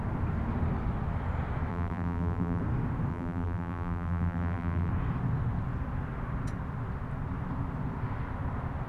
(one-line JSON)
{"title": "Niévroz, Rue Henri Jomain, electric gate", "date": "2011-12-24 18:31:00", "description": "Electric gate and a plane near the end.\nSD-702, Me-64, NOS.", "latitude": "45.82", "longitude": "5.07", "altitude": "184", "timezone": "Europe/Paris"}